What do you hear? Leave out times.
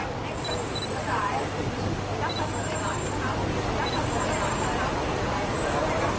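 Indistinct talking and crowd chatter over a steady low rumble.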